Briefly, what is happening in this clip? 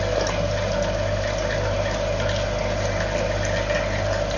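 Thin stream of freshly distilled alcohol trickling from a still's output tube into a hydrometer test cylinder, over a steady low hum from the running still.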